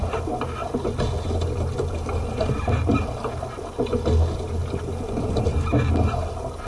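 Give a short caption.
Single sculling boat being rowed.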